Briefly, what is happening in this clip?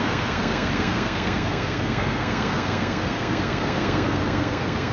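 Sea waves washing with wind on the microphone, an even, steady rushing noise. Under it sits a faint, steady low hum.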